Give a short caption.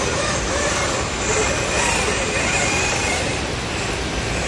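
Motor and gear whine of a scale RC crawler pickup with a Tekin ROC412 brushless motor, rising and falling in pitch as it climbs over rock, over a steady low rumbling noise.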